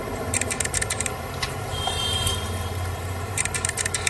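Jumper wires being handled and pushed into a solderless breadboard: two clusters of light clicks, about half a second in and near the end, over a steady low hum.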